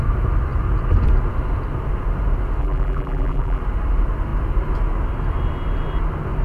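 Steady road and tyre noise of a car cruising on a highway, heard from inside the cabin, with two short knocks about half a second and a second in.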